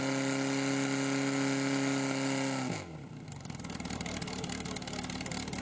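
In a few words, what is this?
fire pump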